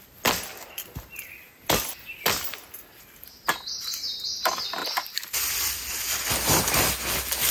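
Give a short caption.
Hatchet chopping wood on a chopping block.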